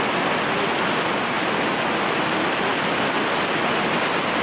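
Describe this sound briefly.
Steady rain: an even, unbroken hiss of falling rain with a few faint drop ticks.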